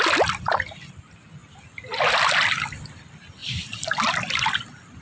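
Shallow muddy water splashing and trickling in three short bursts about two seconds apart.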